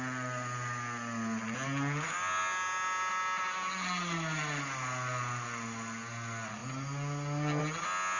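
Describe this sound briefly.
Homemade cordless drill's RS550 brushed DC motor whining at high speed as a small bit drills into wood; its pitch sags and climbs back again and again as the bit is pushed in and eased off.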